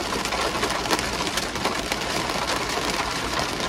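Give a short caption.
Steady rain falling on a car window, many individual drops ticking over a continuous wash of rain noise.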